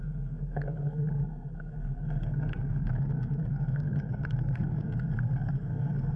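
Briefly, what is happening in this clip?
Wind rumble and road vibration picked up by a handlebar-mounted camera on a bicycle under way.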